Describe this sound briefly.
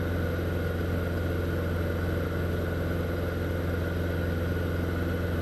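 Single-engine light aircraft's engine and propeller running steadily in level flight, a loud constant drone heard from inside the cockpit.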